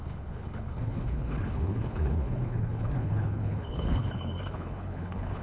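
Scania lorry's diesel engine heard from inside the cab: a low rumble that grows louder and more uneven about half a second in. A short high beep sounds about three and a half seconds in.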